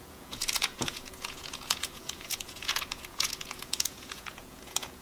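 Clear plastic card sleeve crinkling in the hands in irregular short crackles while a trading card is put into it.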